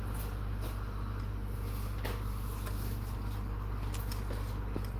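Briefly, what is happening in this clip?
Steady low electrical hum.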